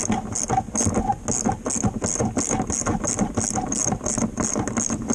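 Socket ratchet clicking in quick, even back-and-forth strokes, about three a second, as a 13 mm socket on an extension undoes a seat-mounting bolt.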